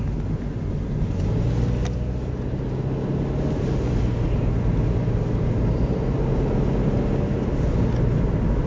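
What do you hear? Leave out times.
Car cabin noise while driving: the engine and tyres run with a steady low rumble.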